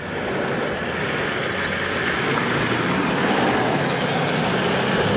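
Toyota LandCruiser 79 Series engine working hard under load, its tyres churning and spraying mud as it pulls a bogged Hilux on a kinetic recovery rope. The loud rushing of the wheels drops away shortly before the end, leaving the engine running.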